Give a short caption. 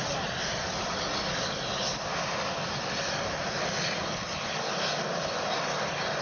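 Jet engines of an Airbus A320-family airliner running at taxi power as it rolls slowly past. The sound is a steady, loud, even noise without pause.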